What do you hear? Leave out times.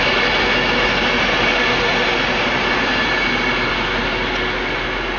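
Class 390 Pendolino electric train running past, a steady rumble overlaid with several sustained high whining tones.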